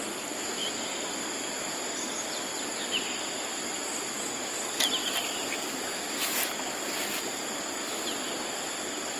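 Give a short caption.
Insects droning in a steady high-pitched chorus, with scattered sharp clicks and brief faint chirps.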